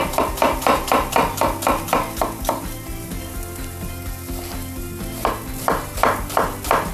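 Chef's knife chopping a red onion on a wooden cutting board: a quick, even run of blade strikes on the board at about four a second, a pause of a few seconds, then the strikes resume near the end.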